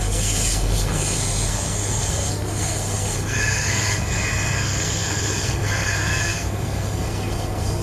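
Small electric motors of a homemade phone-controlled robot whirring in a series of short runs, with one longer, higher whine in the middle, as the robot runs its start-up calibration. The motors stop a little before the end, leaving a steady low hum.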